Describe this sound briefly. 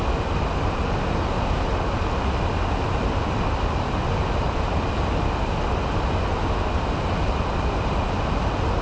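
Steady, loud drone of a weight-shift microlight trike's pusher engine and propeller in level flight, mixed with wind rushing over a wing-mounted microphone.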